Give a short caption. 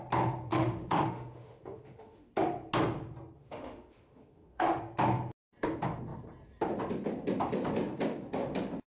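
A heavy hammer strikes a steel chisel again and again, cutting a lock mortise into the wooden edge of a door.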